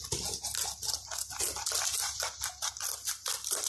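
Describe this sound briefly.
Several young rabbits chewing crisp green vegetables, a dense run of small, fast, crackly crunches.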